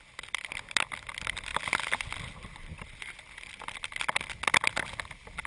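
Storm wind and rain noise on the microphone near a tornado: a dense, irregular crackle over a low rumble, starting about half a second in.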